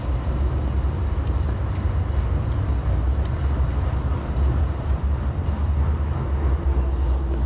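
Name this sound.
street ambience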